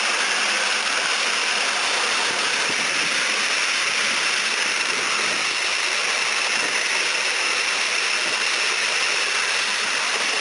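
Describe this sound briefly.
Live-steam model Peppercorn A1 Pacific locomotive giving off a steady, even hiss of steam.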